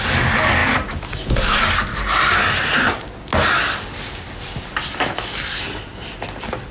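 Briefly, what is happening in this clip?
Hands rubbing over a diamond painting canvas and its plastic cover film.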